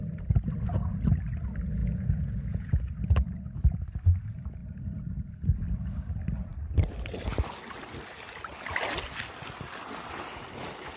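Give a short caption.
Water splashing and sloshing at the surface.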